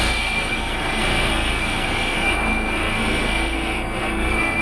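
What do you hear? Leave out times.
Helicopter turbine engine and rotor running steadily while hovering low, heard from inside the cabin with the door open: a constant high whine over a dense rush, with heavy wind rumble on the microphone.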